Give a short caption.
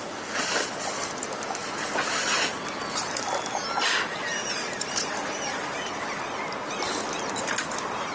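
Irregular small splashes and lapping of calm harbour water, with faint bird chirps now and then.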